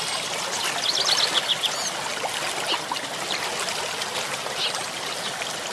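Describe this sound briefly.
Steady rushing hiss of outdoor ambience on the nest camera's microphone, with brief high chirps now and then.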